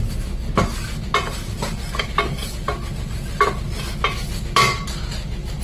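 Wooden spoon stirring ground spices in a stainless steel pan, with about ten light knocks against the pan, the loudest about four seconds in. Under it is a faint sizzle of the spices frying in hot olive oil.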